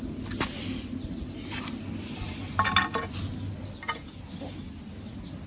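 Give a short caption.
Light handling taps outdoors.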